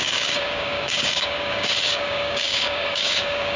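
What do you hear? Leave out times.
Stick arc welding.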